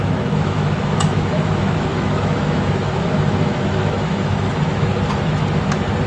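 Steady machinery hum with a low drone, with a few faint short clicks scattered through.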